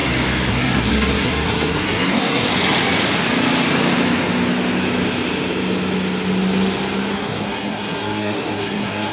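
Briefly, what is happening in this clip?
Diesel multiple-unit passenger train pulling out of the station. Its underfloor diesel engines run with a steady hum and the wheels rumble on the rails.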